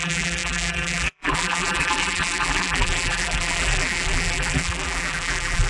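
A stream rushing steadily past a forest path, a continuous watery hiss. The sound cuts out completely for a moment about a second in, then carries on, with a few faint low knocks.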